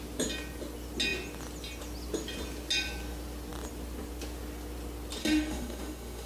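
Sharp metallic clinks and taps with a short ring, about six in all, the loudest about five seconds in, as metal parts knock together during wiring work at a motorcycle's handlebar. A steady low hum runs underneath.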